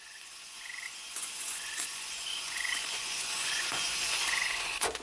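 Frogs calling in rainforest: short pulsed calls repeating about once a second, with higher chirps in between, over a faint hiss that slowly swells. Two sharp clicks about five seconds in.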